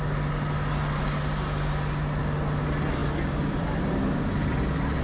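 Electric tram running through city streets: a steady low hum over continuous rumbling of wheels and traffic, the hum turning uneven a little past halfway.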